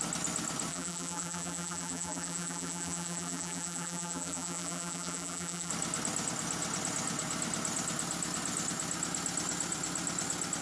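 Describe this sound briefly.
1971 Volkswagen Beetle's air-cooled flat-four engine idling steadily with a fast even pulse, running again after sitting, on a new fuel pump and fuel filter.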